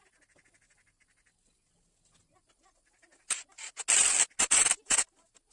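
Metal cylinder head cover being set onto a Hero Duet scooter engine's cylinder head and worked into place: a few faint clicks, then loud scraping and knocking of metal on metal for about two seconds, starting about three and a half seconds in.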